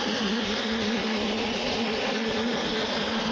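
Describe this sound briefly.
Mortar spraying machine at work: the air compressor runs steadily while compressed air hisses through the spray gun, blasting sand-cement mortar onto a wall.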